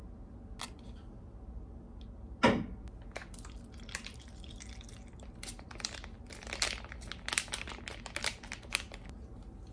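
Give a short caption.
A foil soup pouch crinkling and crackling as it is handled, torn and squeezed while the soup pours into a paper cup.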